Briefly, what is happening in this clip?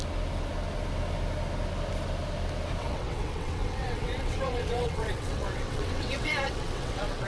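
Steady low hum inside a Toyota RAV4's cabin as it sits idling.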